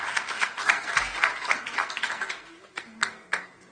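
Audience applauding: dense clapping that thins out about three seconds in, ending with a couple of last separate claps.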